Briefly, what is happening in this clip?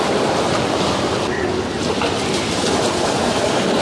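Steady rushing of water and wind, with no distinct pitched engine note standing out.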